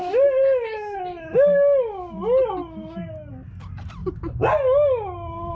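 A dog vocalising in long drawn-out calls, each starting high and sliding down in pitch: four in quick succession, then another after a short pause, as if telling a story.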